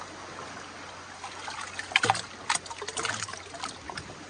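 Water in a shallow rock hot-spring pool trickling and lapping as a bather settles back into it, with a few small splashes about halfway through.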